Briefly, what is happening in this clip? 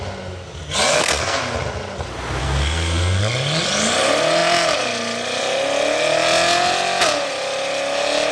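BMW M6 Gran Coupé's twin-turbo V8 running through an IPE exhaust under load on a chassis dyno.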